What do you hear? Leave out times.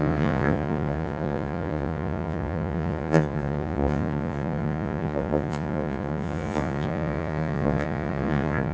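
Diesel engine of a MAN TGX tractor unit running steadily at low speed as the artic rolls slowly, with scattered light clicks and knocks.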